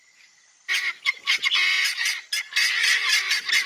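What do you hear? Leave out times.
Helmeted guinea fowl calling.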